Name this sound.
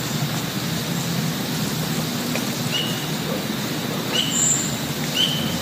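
bird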